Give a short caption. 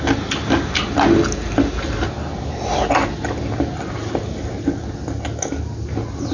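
Metal fork clinking and scraping against a stainless steel plate in irregular sharp strikes, with chewing of noodles between them.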